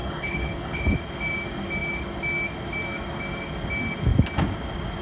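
Door-closing warning beeps on a Sydney Trains Oscar (H-set) electric train: a steady high beep repeated about twice a second, signalling that the doors are about to shut before departure. The beeps stop with a thud about four and a half seconds in.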